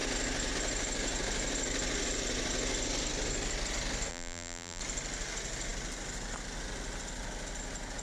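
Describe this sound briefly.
Mercedes-Benz Actros 2548's 480 hp straight-six diesel engine idling steadily.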